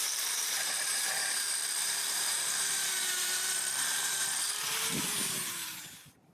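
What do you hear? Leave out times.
Electric drill boring into concrete with a masonry bit.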